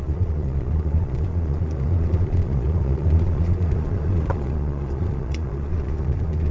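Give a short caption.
Car driving along a road: a steady low rumble of tyres and engine, with a few faint clicks.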